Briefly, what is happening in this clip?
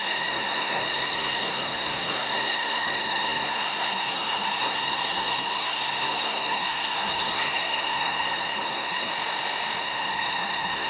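MSI ChamferMate chamfering machine running.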